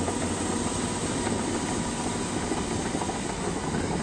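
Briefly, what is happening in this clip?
Komatsu D155A bulldozer running under load, its diesel engine working and steel tracks clanking as it pushes and levels dirt.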